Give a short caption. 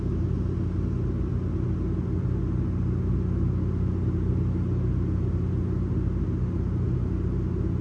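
Cabin noise of a Bombardier Dash 8 Q400 in flight, with its two Pratt & Whitney Canada PW150A turboprops and propellers running: a loud, steady low drone with a strong even hum.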